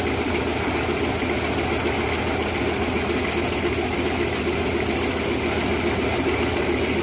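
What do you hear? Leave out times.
Antonov An-2's nine-cylinder Shvetsov ASh-62 radial engine idling steadily with its four-blade propeller turning.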